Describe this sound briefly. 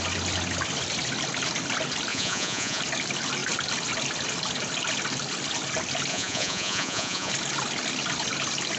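Small rock-built cascade trickling and splashing steadily into a pond.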